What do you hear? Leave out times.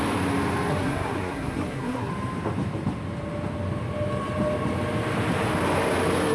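A nine-car Great Western Railway Class 800 bi-mode train pulling out past the platform on its underfloor diesel engines: a steady engine hum with its wheels rolling over the rails.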